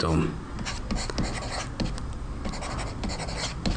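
Pen-stylus scratching on a writing tablet in short, quick strokes as handwriting is written. The tail of a spoken word sounds at the very start.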